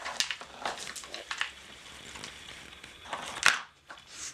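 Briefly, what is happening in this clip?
A dog nosing and pawing at a plastic Nina Ottosson treat puzzle: plastic blocks and lids clatter, click and scrape against the board in irregular bursts, mixed with the crunch of kibble being eaten.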